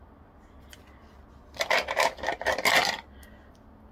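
Small cast resin hearts clicking and clattering against each other as they are handled, a quick burst of hard clicks for about a second in the middle.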